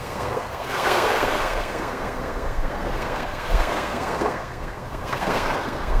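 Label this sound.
sea waves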